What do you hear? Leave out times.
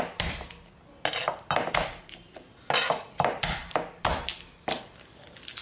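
Garlic cloves smashed with the flat of a chef's knife on a wooden cutting board.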